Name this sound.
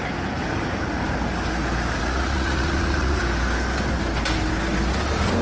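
road traffic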